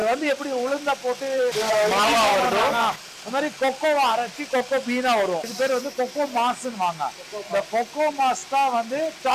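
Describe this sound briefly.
Continuous speech: a man talking.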